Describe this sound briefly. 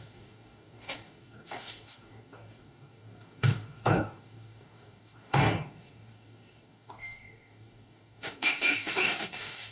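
A cleaver chopping down onto a wooden chopping board: several sharp, irregularly spaced chops.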